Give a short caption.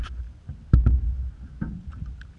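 A kayak being paddled: paddle strokes splashing and water slapping against the hull.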